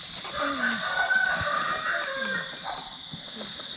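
A rooster crowing once, faint, in a drawn-out call of about two seconds.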